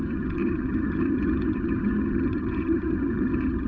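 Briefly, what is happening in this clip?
Steady wind rush and rumble on the microphone of a bicycle-mounted camera while riding, with faint clicks and rattles throughout.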